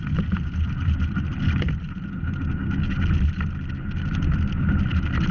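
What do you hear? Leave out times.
A gravity-powered soapbox cart rolling fast downhill on asphalt: a steady, loud rumble of wheels and rushing air, with a few knocks as it goes over bumps in the road.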